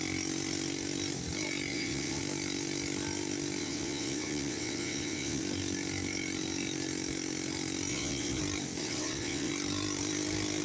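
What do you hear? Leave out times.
ATV engine running steadily under way, its buzzing pitch wavering slightly with the throttle.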